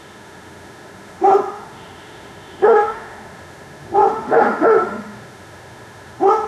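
A dog barking: six sharp single barks spread over several seconds, three of them in quick succession about halfway through.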